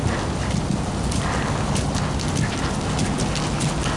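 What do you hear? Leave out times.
Hoofbeats of a Saddlebred gelding moving at a lively gait under a rider on arena dirt, a quick run of sharp clicks that grows louder as the horse comes nearer.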